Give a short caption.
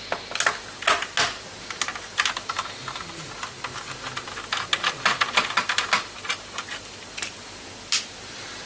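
Screwdriver working at the screws in a Toshiba Satellite C660D laptop's plastic base: irregular small clicks, taps and short rattles of metal on plastic. The screws are stubborn to get out.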